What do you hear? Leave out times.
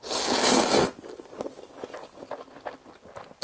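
Close-miked eating of spicy stir-fried instant noodles: several loud slurps of noodles spread through, with wet chewing and small mouth clicks between them.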